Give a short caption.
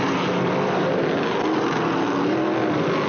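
Several dirt-track sportsman modified race cars' V8 engines running together, their pitch wavering up and down.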